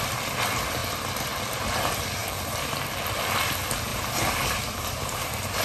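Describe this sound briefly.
Beef, chicken and red peppers sizzling in oil in a nonstick wok, stirred with scraping strokes.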